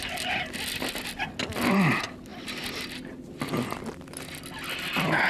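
Short wordless exclamations from an angler fighting a hooked bass, one about two seconds in and another near the end, over a steady background of wind noise.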